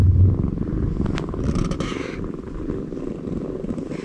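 Kitten purring close to the microphone, a steady low rumble, with a brief rustle about two seconds in.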